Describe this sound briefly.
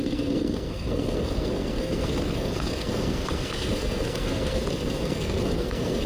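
Off-road dirt bike engine running under a rider's throttle on a rough trail, its note rising and falling as the throttle is opened and closed, heard close up from the bike itself.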